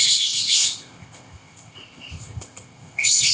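Birds chirping in two rapid, high-pitched bursts, one about a second long at the start and a shorter one near the end, with a faint short whistled note between them.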